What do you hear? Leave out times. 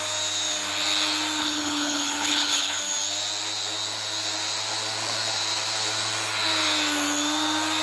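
Electric power tool running continuously.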